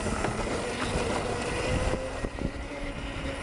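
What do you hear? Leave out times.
Electric go-kart's dual 48-volt, 1,000-watt motors whining as it drives.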